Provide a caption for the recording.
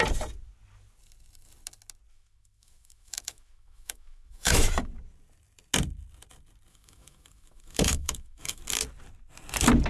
Tearing apart pieces of wood. Recorded with AT 2035.